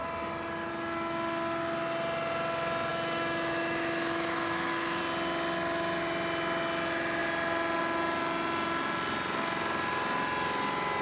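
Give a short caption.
Wood crushing machine running.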